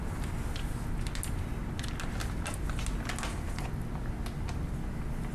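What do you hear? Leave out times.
Plastic vacuum bag crinkling and metal tongs clicking as cooked steak is pulled out of a cut-open sous vide bag.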